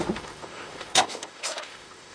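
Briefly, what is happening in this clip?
A hooked fish splashing at the surface beside a small boat as it is brought alongside, with scattered sharp knocks on the boat.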